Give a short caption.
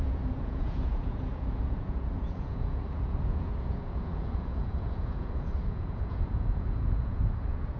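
Steady low outdoor rumble.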